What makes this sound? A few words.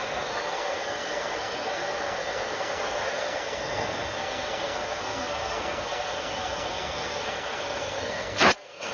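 noise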